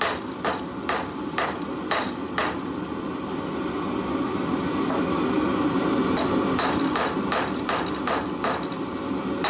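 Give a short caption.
Hand hammer striking the hot tip of a steel bar on an anvil, forging it out flat into a leaf shape.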